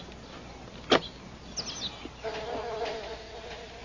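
A fly buzzing steadily, starting a little past halfway through. Before it comes a single sharp knock about a second in and a brief high squeak.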